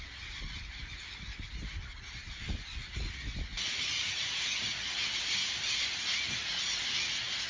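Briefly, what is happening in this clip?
A large flock of gulls calling with harsh squealing cries over a low rumble.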